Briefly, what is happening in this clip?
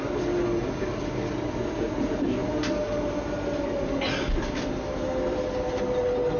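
Inside a moving electric commuter train: steady rumble of the wheels on the track with scattered short clicks.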